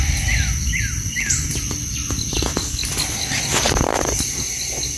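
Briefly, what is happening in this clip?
Evening insect chorus, with crickets trilling steadily at a high pitch and a few short bird chirps.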